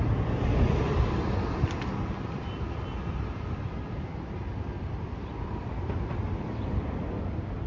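Articulated city bus passing close and pulling away, loudest about half a second in and fading as it goes. Steady street traffic runs underneath, with a sharp click about one and a half seconds in.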